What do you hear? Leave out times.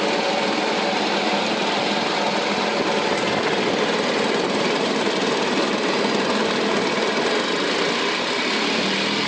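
Mariner 2 hp two-stroke outboard running in a test tank, its propeller churning the water.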